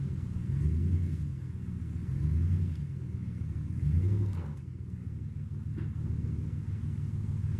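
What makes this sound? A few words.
truck engine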